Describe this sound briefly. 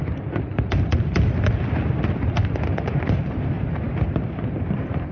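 Aerial fireworks shells bursting in quick, irregular succession over a steady low rumble.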